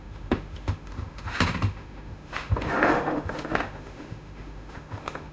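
Light clicks and taps of a replacement laptop keyboard being handled and plugged into an opened Lenovo ThinkPad T430s, with a short rustle about two and a half seconds in.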